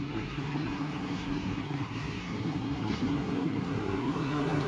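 A field of dirt late model race cars running on the track, their V8 engines making a continuous drone that wavers in pitch as the cars go round, growing gradually louder as the pack comes closer.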